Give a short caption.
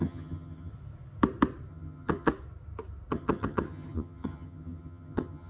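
Hands handling a cardboard box: a string of sharp taps and knocks, with a stretch of scraping where a thin blade cuts through the packing tape.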